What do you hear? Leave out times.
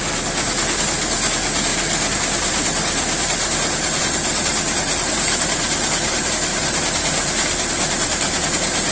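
Rice combine harvester running steadily as its unloading auger conveys threshed paddy rice out through the spout: a constant machine noise with a steady hum.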